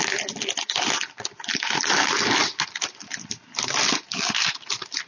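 Crinkling and tearing of a trading-card pack wrapper being opened by hand, a dense irregular run of crackles and rustles with louder stretches near the start and about one and a half seconds in.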